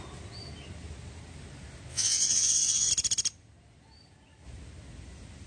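Sunda pygmy woodpecker (pelatuk sampit) giving its loud, high-pitched rattling trill, a 'tembakan' burst of about fifteen quick notes lasting just over a second, about two seconds in. A couple of faint short chirps come before and after it.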